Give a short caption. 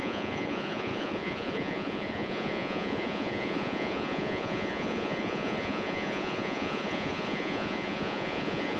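Steady wash of surf and wind across an open beach, with a faint wavering whine above it as a fixed-spool beachcasting reel is wound in.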